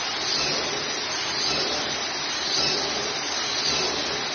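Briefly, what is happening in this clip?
A 630-ton K8538 hot forging crank press running, heard as a loud, steady hissing drone with a faint regular pulse.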